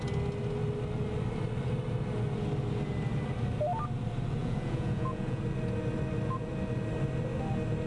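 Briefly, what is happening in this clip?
A modern 425 hp combine harvester running steadily while harvesting soybeans, heard from inside its cab: a constant low drone with a few faint steady whining tones above it.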